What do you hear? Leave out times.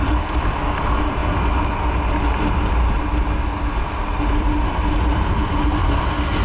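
Motorcycle riding at road speed: a steady low rumble with a held engine tone over wind and road noise.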